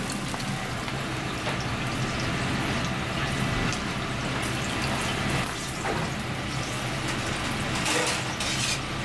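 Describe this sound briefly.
Battered fish and a green pepper deep-frying in hot oil, a steady bubbling sizzle, over a constant low hum, with a few light clicks.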